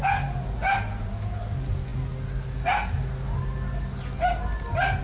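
A dog barking in short single barks, five in all, the last two in a quick pair, over a steady low hum.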